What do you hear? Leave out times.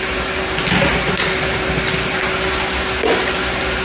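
Seasoning bottles being picked up and set down on a granite countertop: a handful of sharp, separate clicks and taps.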